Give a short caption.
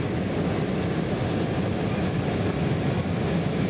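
Steady cabin noise of a jet airliner on descent, heard from a window seat beside the underwing turbofan engine: engine and rushing airflow blending into an even, dense low rumble that does not change.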